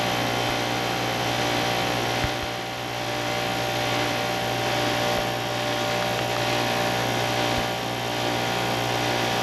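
R-410A air-conditioning condensing unit running with a steady hum, its compressor pulling in refrigerant while the system is still undercharged. A light knock about two and a half seconds in.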